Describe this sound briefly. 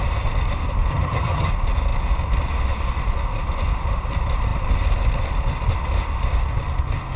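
Motorcycle engine running steadily while being ridden, with a continuous low rumble of wind and road noise on the camera's microphone.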